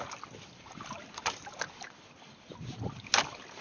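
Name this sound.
fishing boat handling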